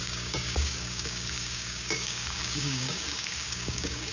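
Meat and vegetables sizzling steadily as they are stir-fried in a large iron wok (kadai) over a wood fire. A steel ladle stirs and scrapes the pan, with sharp clicks about half a second and two seconds in.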